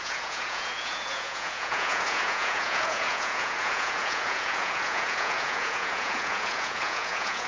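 A hall audience applauding, the clapping swelling about one and a half seconds in and then holding steady.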